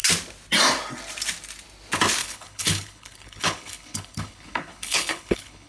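Handling noises at a stainless-steel kitchen sink: about eight irregular sharp knocks, clatters and rustles as things are picked up and moved.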